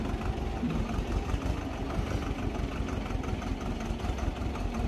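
Swaraj 724 XM tractor's two-cylinder diesel engine running steadily under load as the tractor pulls its sunk rear wheel out of a pit, towing a disc harrow.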